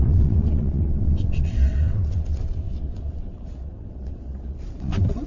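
Low rumble of road and engine noise inside a moving car's cabin. It eases off gradually through the middle and grows quieter towards the end.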